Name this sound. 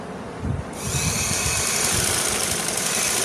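sewing machine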